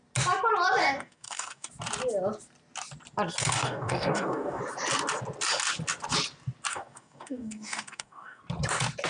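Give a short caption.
Plastic layers of a 3x3 Rubik's cube being turned and handled in quick clusters of sharp clicks, with the cube set down on a computer keyboard and its keys tapped.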